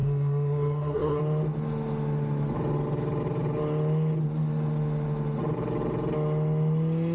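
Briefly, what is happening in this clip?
A turbocharged Honda K24 four-cylinder in a Subaru Impreza, heard from inside the cabin, pulling in gear with its pitch climbing slowly.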